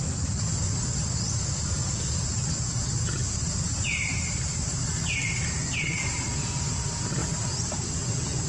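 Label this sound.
insect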